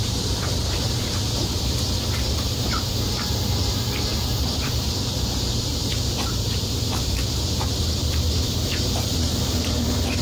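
Steady high hiss with a low hum underneath, and faint scattered clicks.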